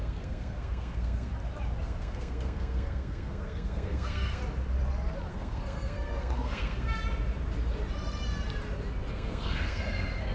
Gdańsk, Polska - IKM picnic 4
Dźwięki nagrano podczas pikniku zrealizowanego przez Instytut Kultury Miejskiej.